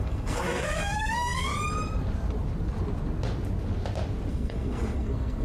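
A door latch released and the door hinge creaking open in one rising squeak of about a second and a half, followed by three short sharp clicks, over a low steady hum.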